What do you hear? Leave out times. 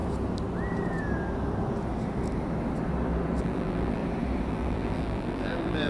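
Steady low rumbling air noise of a spray paint booth's ventilation fans, with a few light clicks.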